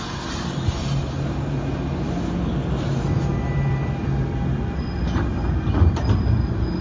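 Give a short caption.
NJ Transit Arrow III electric multiple-unit train pulling in and slowing to a stop, with a steady low motor hum.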